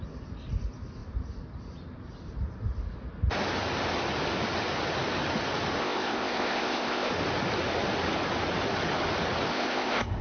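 Rushing water of river rapids: a steady, even rush that starts abruptly about three seconds in and cuts off abruptly about nine and a half seconds in. Before and after it there is only a quieter, gusty low rumble.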